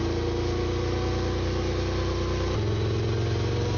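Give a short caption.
V-twin cruiser motorcycle engine run hard under load on a dyno, its pitch climbing steadily.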